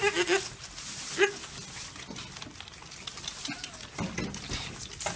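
Goat kids feeding from a bottle rack: a kid gives a short wavering bleat near the start and a brief one about a second in, over rustling and sucking noises, with muffled bumps near the end.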